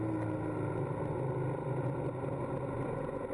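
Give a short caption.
Ducati L-twin motorcycle engine heard from on board while riding, its pitch rising and falling with the throttle.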